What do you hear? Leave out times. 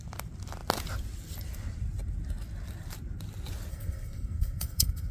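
Hands digging in loose soil and pulling at grass roots: scattered crunching and tearing noises with a few sharp crackles, over a low steady rumble.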